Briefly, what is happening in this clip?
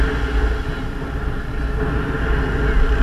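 Sport quad ATV engine running at a fairly steady speed, with a deep rumble underneath.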